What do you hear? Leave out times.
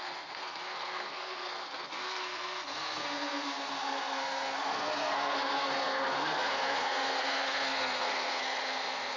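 Radio-controlled speedboat's motor whining across the water, its pitch wavering with the throttle.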